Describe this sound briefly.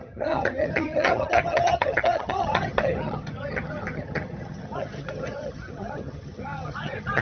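Several voices shouting across an open football pitch: calls between players and from the touchline.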